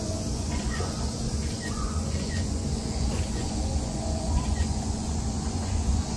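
Outdoor background sound at a zoo enclosure: a steady low rumble and hiss with a few faint, short, high chirps. The tiger walking past makes no distinct sound.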